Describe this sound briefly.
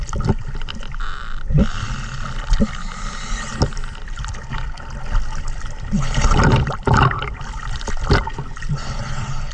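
Water sloshing and gurgling around the camera, with a steady low rumble and several sharp knocks.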